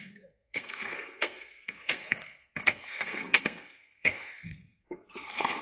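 Shovels scraping and slapping through a heap of wet concrete being mixed by hand, with sharp strokes coming every half-second to second. The sound breaks off abruptly to silence a few times.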